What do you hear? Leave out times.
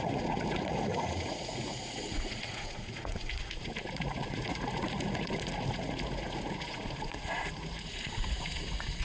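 Scuba diver's regulator exhaust bubbles heard underwater.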